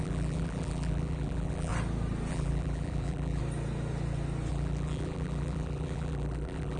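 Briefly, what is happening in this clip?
Dry sand and cement powder being rubbed by hand and trickled from the fingers.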